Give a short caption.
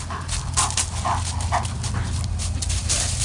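A Great Dane panting after hard play, tired out, in short irregular breaths.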